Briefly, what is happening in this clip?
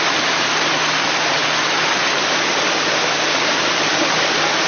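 Su-Uchhan waterfall and its mountain stream: a steady, even rush of water pouring over rocks.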